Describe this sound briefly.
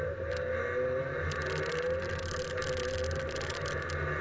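Fiat rally car's engine running hard under load, heard from inside the caged cabin, its revs wavering up and down, over tyre and road noise from a wet road.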